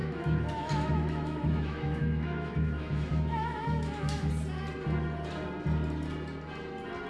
Sammy Hurden and Andy Baker with the Powerstock Ringers in rehearsal
Dorset, UK, 22 November 2012